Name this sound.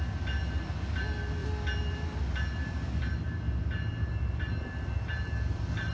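crossing bell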